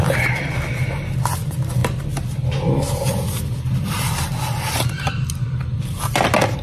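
Hands handling small product packaging: soft rustling and crinkling of a torn-open shipping pouch and a small cardboard box, with two sharp clicks about six seconds in as the inner tray is slid out of its cardboard sleeve.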